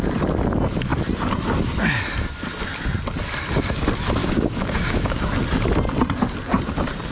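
Santa Cruz Megatower mountain bike riding downhill over a leaf-covered dirt trail: wind buffeting the microphone, tyres rolling through dry leaves, and many quick clicks and knocks from the bike rattling over bumps.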